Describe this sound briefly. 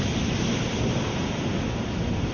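Ocean surf washing onto a sandy beach, with wind buffeting the microphone.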